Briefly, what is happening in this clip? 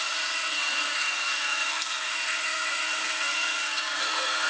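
Laser cutter at work: a steady whir and hiss with several steady whines running through it. Now and then a lower motor whine glides up and down as the head changes speed and direction, most clearly about half-way through.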